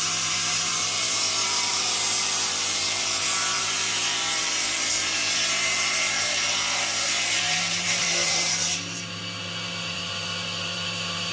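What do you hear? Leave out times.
Homemade table saw built on a thickness planer, its circular blade ripping small pieces of wood over a steady motor hum.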